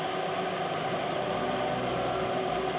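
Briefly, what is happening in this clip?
Steady background hiss and whir of room noise, even throughout.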